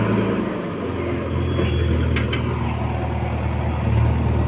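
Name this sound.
backhoe loader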